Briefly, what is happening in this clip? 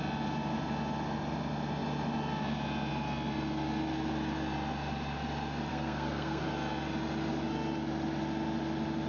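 The John Deere 3245C mower's Yanmar 3TNV84-T three-cylinder turbo diesel runs steadily at working speed.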